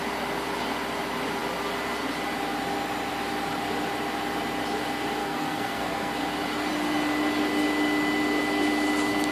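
Steady electric hum of an Opel Signum swirl-flap actuator motor driven by a scan tool's actuation test, growing a little louder about six and a half seconds in. The motor is straining: the owner finds it very weak and worn, with a faulty end-position sensor, behind fault codes P1112 and P1113.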